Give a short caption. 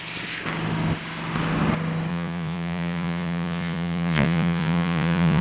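A heavy-equipment engine running, its hum shifting in pitch in steps, with scattered short knocks and hiss over it.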